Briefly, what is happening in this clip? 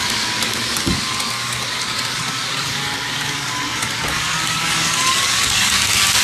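Bachmann HO scale model train running around a small oval of track: a steady high motor whine over the rush of its wheels on the rails.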